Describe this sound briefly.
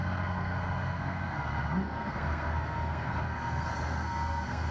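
Diesel engine of a loaded tractor-trailer log truck pulling slowly off a barge.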